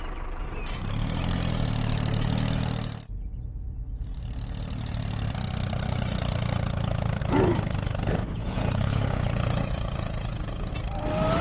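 Small tractor engine running steadily with a low chugging rumble. It cuts out briefly about three seconds in, then resumes.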